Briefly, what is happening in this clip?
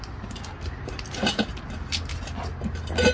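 Scattered knocks and light clinks from a small steel wheel rim and rubber tire being handled while an inner tube is worked inside, over a steady low rumble.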